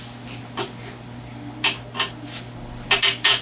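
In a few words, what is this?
metal parts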